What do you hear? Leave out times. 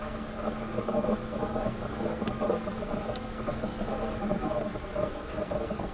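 Sliced onions frying in hot oil in a pan, sizzling steadily over a constant hum, with a few light clicks as they are stirred.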